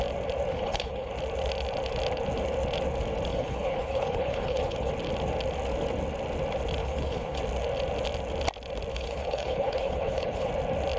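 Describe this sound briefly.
Loud, steady wind rush on the microphone with road-bike tyre noise on asphalt, from a bicycle riding at speed.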